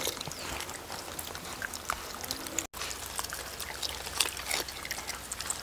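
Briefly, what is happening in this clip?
Several dogs chewing and eating boiled cow ears and chunks of wax gourd off a banana leaf: irregular short clicks of chewing and smacking.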